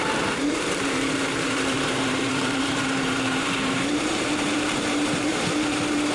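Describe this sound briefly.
High-powered blender running, blending a thick raw tomato sauce.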